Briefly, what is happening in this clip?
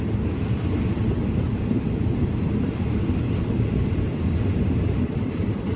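Passenger train coach running along the track, a steady low rumble of wheels and carriage.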